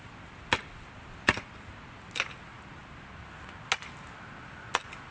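A pickaxe striking wet, stony soil in five sharp blows, roughly a second apart.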